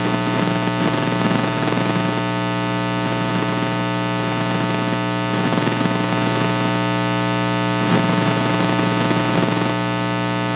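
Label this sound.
electrical hum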